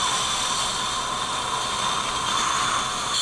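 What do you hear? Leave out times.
Surgical implant handpiece drilling into the upper jawbone with a twist drill and a Lindemann drill: a steady geared whine, with the hiss of surgical suction and a few short clicks.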